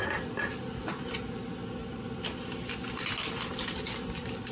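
Clicks and taps of an oil bottle and a stainless steel skillet as olive oil is poured into the hot pan: a sharp clink just after the start, a second soon after, then scattered quieter clicks.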